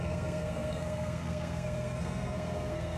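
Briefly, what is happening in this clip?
A boat's engine running steadily at an even speed, heard from on board as a constant, unchanging hum.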